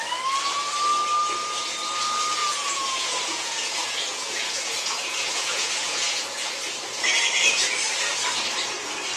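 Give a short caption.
Water running steadily from a tap or shower, an even rush.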